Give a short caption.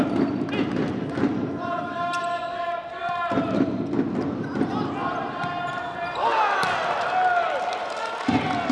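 Live sound of an indoor futsal match: the ball being kicked and bouncing on the wooden court, with voices in the hall throughout.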